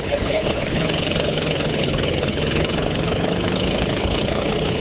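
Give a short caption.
Go-kart engine heard onboard at full running, its note rising and falling with the throttle through the corners.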